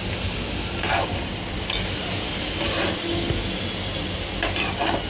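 Cornflake-coated soya chaap pieces sizzling steadily in hot oil on a low-to-medium flame, with a few light knocks of a utensil against the pan as the fried pieces are lifted out.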